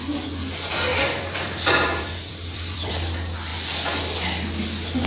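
Classroom room tone: a steady low hum and hiss with faint, distant voices, and a short knock about two seconds in.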